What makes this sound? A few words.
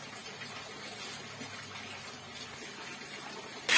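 electric drill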